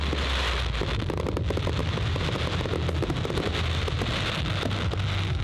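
Fireworks display heard as a loud, continuous low rumble with dense crackling.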